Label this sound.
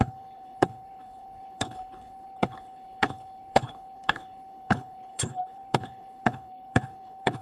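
pick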